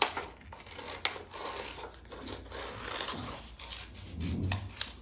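Scissors cutting through a sheet of brown paper, with sharp snips and the paper rustling and crinkling as it is turned.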